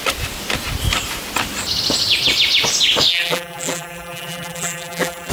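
Repeated sharp knocks of a wooden pole tamping earth around an upright log post, coming every half second or so at first and more sparsely after. A rapid high chirping trill runs through the middle.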